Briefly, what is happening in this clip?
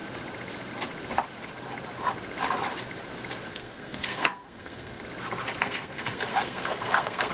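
Plastic deco mesh rustling and crinkling as it is handled and worked onto a wire wreath frame, with scattered small clicks and taps throughout.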